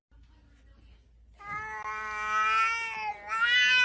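Domestic cat yowling: a long drawn-out call starting about one and a half seconds in, then a brief break and a second long call near the end.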